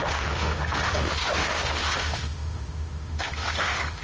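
Shallow pond water splashing and sloshing around a person's legs as she wades through it, in uneven bursts that ease off about two and a half seconds in and return briefly near the end.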